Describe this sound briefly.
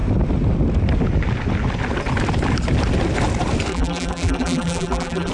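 Wind buffeting the microphone: a steady rumbling rush of noise.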